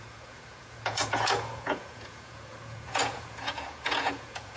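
Plastic push-buttons on an Audio-Technica AT-LP60XBT turntable being pressed, giving a few short clicks about a second in and again in the second half, a sound described as kind of cheap.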